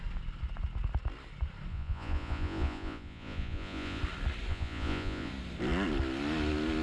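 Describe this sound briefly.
MX2 motocross bike's engine, heard from the rider's helmet, revving up and dropping back again and again as it is ridden hard around a dirt track, over a heavy low rumble of wind on the microphone.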